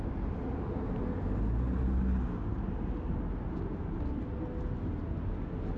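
Street traffic noise, with a vehicle passing close about two seconds in.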